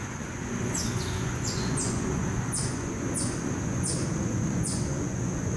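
A bird calling repeatedly outdoors: a run of about seven short, high calls, each dropping in pitch, roughly one every two-thirds of a second. A steady faint high tone and low background rumble run underneath, with a small click just after the start.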